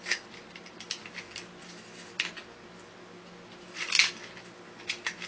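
Hard plastic clicks and clatters of 3D-printed parts being handled and pushed together as a gear motor with its cam linkages is worked into a printed frame. A few scattered taps, with the loudest cluster of knocks about three and a half seconds in.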